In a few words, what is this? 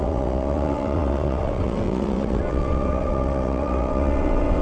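motorcycle engine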